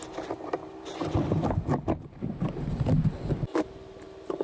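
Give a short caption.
Glued-down carpet being pulled up off a boat cabin floor.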